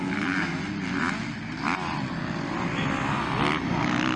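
Motocross bike engines revving on a dirt track, their pitch rising and falling as the riders work the throttle.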